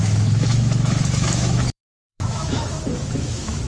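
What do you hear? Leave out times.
Outdoor background of people's voices talking at a distance over a steady low hum.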